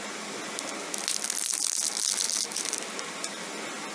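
Crisp, flaky crust of a baked rolled börek crackling as it is handled by hand: a rapid run of small crackles lasting under two seconds.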